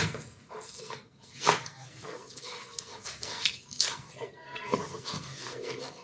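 A dog gnawing and ripping the fibrous husk off a coconut: irregular crunches and tearing sounds, with the dog panting between bites.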